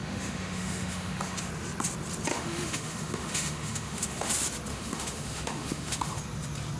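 Tennis rally: a ball struck back and forth by rackets and bouncing on a green clay court, about eight sharp pops spread between about one and six seconds in, over a steady low hum.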